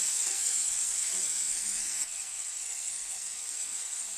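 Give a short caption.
Chopped vegetable cubes sizzling loudly in hot oil in a kadai, the hiss starting suddenly as they hit the pan.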